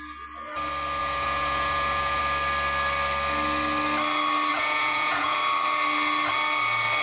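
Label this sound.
CNC router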